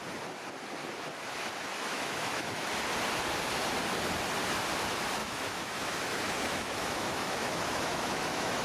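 Surf breaking and washing on a beach as a steady rush, with wind buffeting the microphone; it swells about two seconds in and then holds.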